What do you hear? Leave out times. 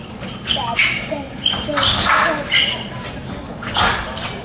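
Épée blades clicking and clashing, with sharp knocks of fencers' feet on the piste during a bout.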